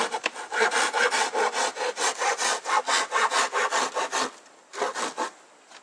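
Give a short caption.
Hand saw cutting through a wooden board: quick, even back-and-forth strokes in several runs broken by short pauses.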